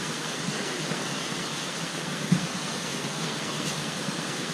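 Steady rushing of a river or waterfall below, an even hiss of moving water. A single thump about two and a half seconds in.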